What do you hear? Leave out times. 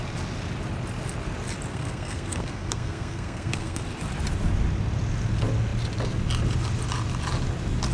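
A knife scraping and crackling as it cuts along a mutton snapper's scaled side while it is filleted, with scattered short clicks.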